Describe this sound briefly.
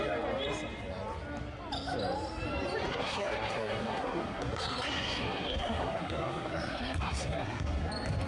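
A basketball bouncing on a hardwood gym court during play, over the talk of spectators in the stands, in a large gym.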